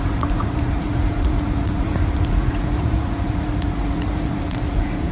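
Knitting needles clicking lightly and irregularly as stitches are worked along a row, over a faint steady hum.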